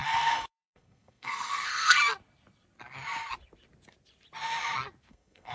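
Domestic goose honking repeatedly: five harsh calls, each under a second long, about one every one and a half seconds.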